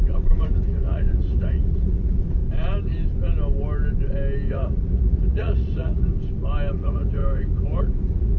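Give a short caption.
Steady low rumble and hum of a moving vehicle, with indistinct voices talking over it throughout.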